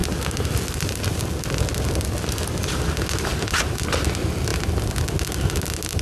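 Wood campfire of gathered branches crackling, with sharp snaps and pops that come thicker in the second half, and a couple of short hisses.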